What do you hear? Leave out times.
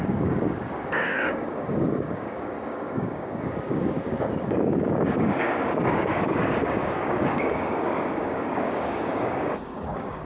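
Harsh bird calls, repeated many times, over outdoor background noise.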